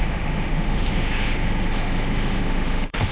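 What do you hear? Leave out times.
Car engine idling, heard from inside the cabin, with a steady low hum.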